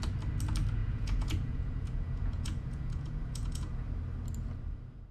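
Computer keyboard keys clicking at an irregular pace, over a low steady hum. The sound cuts out abruptly near the end.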